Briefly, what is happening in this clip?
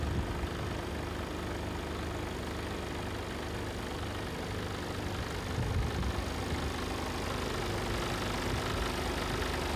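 Mercedes Actros 2545's straight-six diesel engine idling steadily, with a few soft low thumps along the way.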